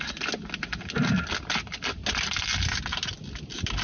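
Irregular crinkling and crackling of a protein-brownie wrapper, a plastic snack packet, being pulled and twisted by hand in repeated tries to tear it open. The packet is not yet giving way.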